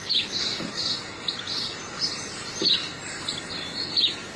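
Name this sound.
animal calls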